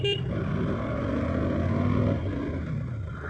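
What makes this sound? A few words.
motorcycle engine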